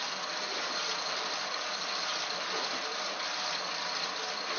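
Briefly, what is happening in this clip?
Kinetic sculpture machine running: a dense, continuous clatter of gears and ratchet-like mechanisms with a steady high whine.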